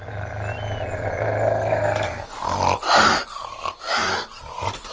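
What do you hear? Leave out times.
Cheetah growling.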